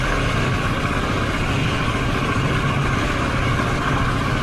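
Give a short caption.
Honda XR400 dirt bike's single-cylinder four-stroke engine running steadily under light, even throttle while riding a dirt trail, heard from the rider's helmet.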